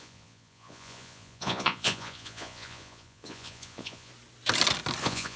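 Tools being rummaged and handled at a workbench: short spells of clattering about one and a half seconds in and again, louder, near the end, over a steady low hum.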